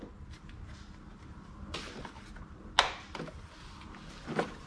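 Plastic air filter cover of a Briggs & Stratton mower engine being handled and lined up by hand: faint light taps and rubbing, with one sharp plastic click about three seconds in.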